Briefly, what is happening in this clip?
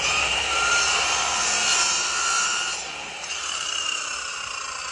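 Two sharp knocks.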